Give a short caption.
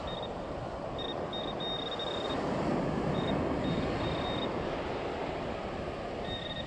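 Handheld metal-detecting pinpointer beeping on and off in short high-pitched pulses as it is pushed through a pile of dug beach sand to close in on a target, over a steady rushing noise.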